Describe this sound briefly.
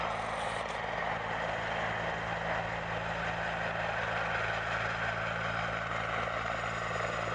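Bell 412 helicopter running steadily, with a low rotor drone under a loud turbine hiss.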